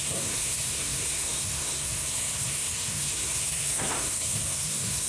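Steady outdoor hiss over a low, uneven rumble of wind on the microphone. A brief pitched call sounds about four seconds in.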